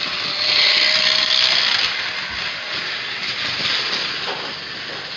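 Model steam locomotive running past on its track with a steady running noise, and a louder hiss about a second in that lasts about a second.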